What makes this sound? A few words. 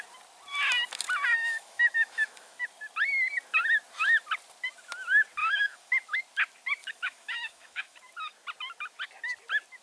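predator call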